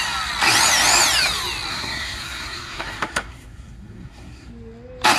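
Ryobi miter saw's motor triggered in two short bursts, each whining up in pitch and then spinning down as the freshly fitted blade coasts. A couple of sharp knocks follow as a board is laid on the saw, then the motor starts again near the end and spins up to a steady high whine.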